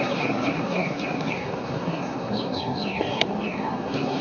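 Small bird chirping over steady outdoor background noise: a quick series of short, falling chirps, a pause, then a second run. A single sharp click about three seconds in.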